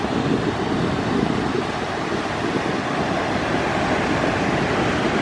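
Ocean surf breaking and washing up onto a sandy beach: a steady, even rush of wave noise.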